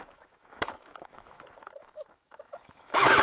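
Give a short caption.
Airsoft rifle firing close by on full auto.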